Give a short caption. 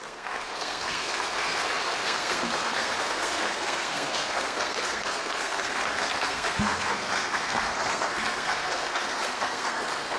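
Audience applauding.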